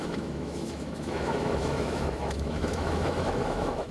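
Jeep Wrangler's 3.6-litre V6 running under load as it crawls over rock, a steady low rumble, with wind buffeting the hood-mounted microphone.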